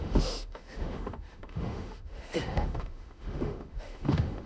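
Plastic kayak hull and paddle knocking, scraping and splashing as the kayak is shoved off into the water: a run of irregular thuds and scrapes, the loudest about half a second in.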